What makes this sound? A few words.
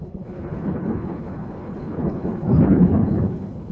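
thunder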